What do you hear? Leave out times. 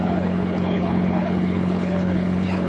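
A steady low engine hum, as from the generator of a portable light tower, runs throughout. Indistinct voices talk over it.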